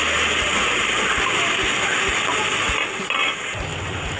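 Diced carrots and green beans sizzling in hot oil in a steel pan while a perforated steel skimmer stirs them, scraping and clicking against the pan. The sizzle eases a little about three seconds in.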